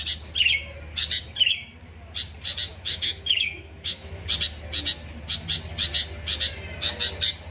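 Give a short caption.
Sooty-headed bulbul (kutilang) singing in its cage: quick runs of short sharp chirps broken by a few falling whistled notes, over a steady low hum.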